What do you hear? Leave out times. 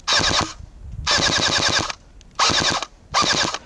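Airsoft Sten electric gun (AEG) firing on full auto in eight short bursts, each a rapid run of shots with its gearbox buzzing.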